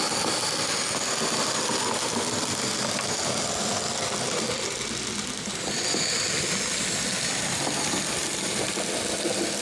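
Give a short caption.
Z gauge model train running: a thin high motor whine over a steady hiss from the track, with a few faint clicks.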